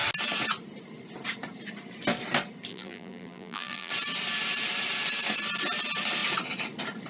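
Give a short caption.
Cordless drill boring through OSB board in two runs.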